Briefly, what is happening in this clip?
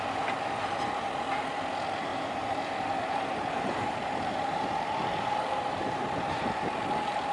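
A steady machine whine holds one pitch over a wash of outdoor noise.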